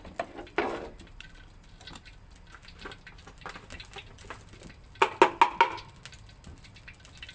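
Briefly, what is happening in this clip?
Metal spatula clinking and scraping against a thin aluminium wok in several short clattering bursts.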